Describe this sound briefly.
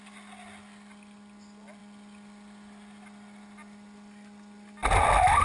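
Onboard audio from a Team Associated SC10 4x4 electric RC short-course truck on a dirt track.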